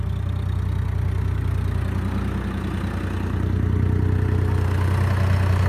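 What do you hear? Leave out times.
Swaraj 963 FE tractor's 60 hp diesel engine running steadily under load while it drives a rotavator tilling the soil.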